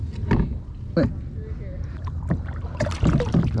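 A plastic kayak being handled on the water: a series of sharp knocks and taps against the hull, loudest in a cluster near the end, over a low steady rumble of water and handling noise.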